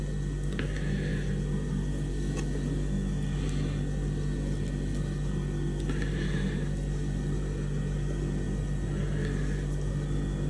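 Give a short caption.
Steady low electrical hum.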